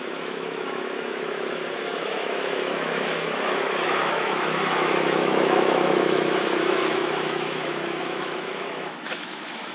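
A motor vehicle's engine running, growing louder toward the middle and fading again.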